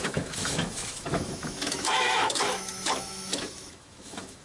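Knocks from the driver's door, then about two seconds in a van's starter briefly whirs as it tries to crank the cold engine on a dead battery. It dies away without the engine catching.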